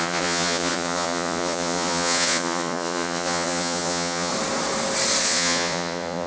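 Steady rushing machine noise from a workshop, with two louder surges of hiss about two and a half and five seconds in.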